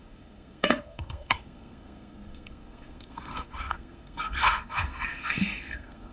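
Chef's knife cutting thin-sliced pork belly on a wooden cutting board: a couple of sharp taps of the blade on the board about half a second in, then a run of soft slicing strokes between about three and a half and five and a half seconds in.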